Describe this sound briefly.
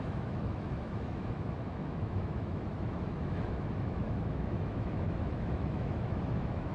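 Steady rush of ocean surf breaking, mixed with wind on the microphone.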